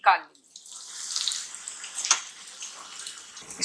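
Arbi leaf koftas sizzling as they shallow-fry in oil in a nonstick pan, a steady high hiss, with one sharp click about two seconds in as they are turned and lifted out. The koftas are fried crisp.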